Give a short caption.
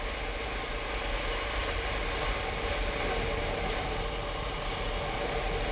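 Yamaha Ténéré motorcycle engine running at a steady cruise, with wind and road noise.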